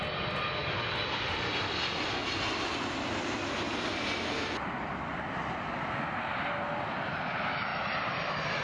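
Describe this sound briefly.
Boeing jet airliners landing, one after another in short cut-together recordings: a loud, steady jet-engine roar with high whines that slide down in pitch as each aircraft passes low overhead on final approach.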